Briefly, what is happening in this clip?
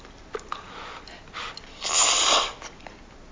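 Eating instant ramen with chopsticks.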